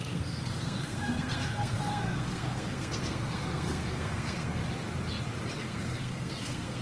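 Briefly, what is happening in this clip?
Scattered bird chirps and short whistles over a steady low hum, with occasional small clicks.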